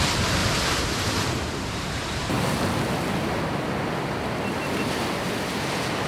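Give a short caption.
Ocean surf breaking and washing over coastal rocks, with wind on the microphone.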